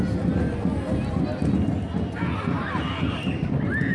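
A crowd of many people talking over one another, with a constant low rumble beneath the voices; one voice rises louder about halfway through.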